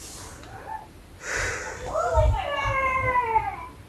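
A cat meowing: one long, drawn-out call that rises and then falls in pitch, lasting about a second and a half, just after a short breathy noise.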